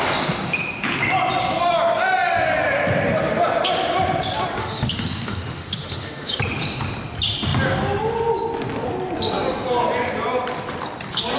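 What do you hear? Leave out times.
A basketball bouncing on a hardwood gym floor, repeated sharp impacts as it is dribbled, with players' voices calling out over it.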